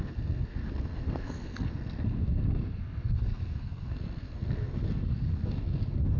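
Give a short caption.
Mountain bike rolling fast down a dirt and gravel trail: wind buffeting the microphone over a steady rumble of tyres on dirt, with occasional clicks and knocks from the bike.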